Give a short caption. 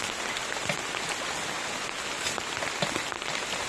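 Steady rain falling, with many sharp individual drops ticking close by throughout.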